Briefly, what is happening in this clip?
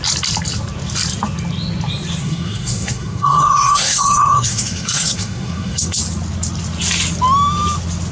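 Short whistle-like calls.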